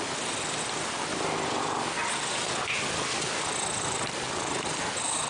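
A domestic cat purring steadily, with a few faint clicks.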